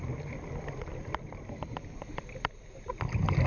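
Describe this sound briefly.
Scuba breathing heard underwater through a camera housing.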